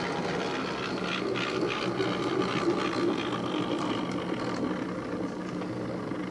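N scale model Shay locomotive running along the track, its small electric motor and gearing giving a steady whir that cuts off suddenly at the end.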